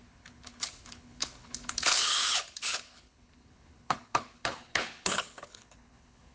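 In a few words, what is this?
power tool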